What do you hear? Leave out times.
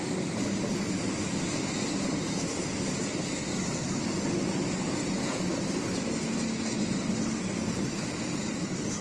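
Open-top coal hopper cars of a freight train rolling past on the rails.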